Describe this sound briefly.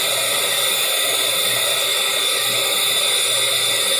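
Electric hand mixer running steadily with its beaters in a plastic bowl.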